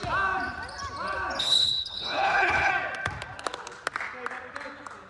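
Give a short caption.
Basketball game sounds in a sports hall: a ball bouncing on the wooden court and quick footfalls, with players shouting and echoing through the hall.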